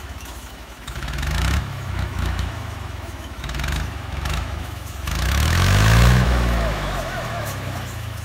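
Farm tractor's diesel engine labouring up a steep rocky slope. The engine speed swells about half a second in and rises again more strongly just past the middle, the loudest part, before easing back.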